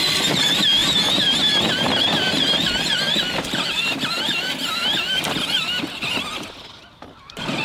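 24V Hollicy electric drift go-kart driving, with a high squealing whine that wavers up and down in pitch over the rumble of its wheels rolling. The sound dies down briefly near the end, then starts again.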